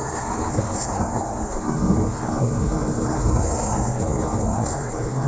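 Wind buffeting the microphone outdoors: an uneven low rumble over a steady hiss.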